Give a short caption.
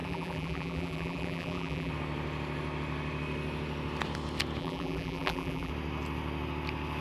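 A ship's diesel engine drones steadily, over a constant hiss of wind and water.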